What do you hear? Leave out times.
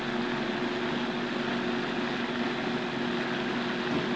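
Vitamix blender motor running steadily at its lowest setting, variable speed 1, churning a full jar of green juice. It is held at low speed to work the air bubbles out of the blend.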